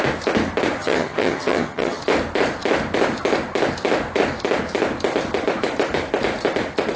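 Two speed jump ropes ticking on a gym floor with each turn, mixed with quick light foot landings, in a fast, even clicking rhythm of several strikes a second during a speed alternate-step run.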